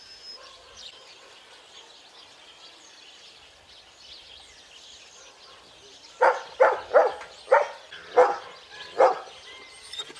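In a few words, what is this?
dog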